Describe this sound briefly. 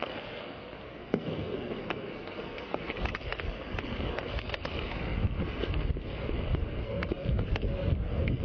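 Ice hockey skates scraping and carving across rink ice during play.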